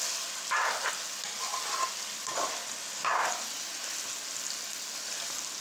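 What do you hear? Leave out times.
A plastic spaghetti spoon tossing and stirring noodles, chicken and vegetables in a non-stick pan.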